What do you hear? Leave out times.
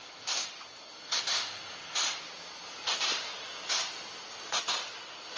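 Pt47 steam locomotive standing with its steam-driven air pump working.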